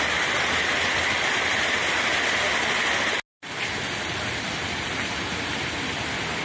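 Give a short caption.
Steady, even rushing hiss like running water.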